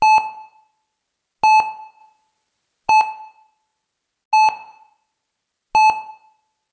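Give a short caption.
Heart rate monitor beeping.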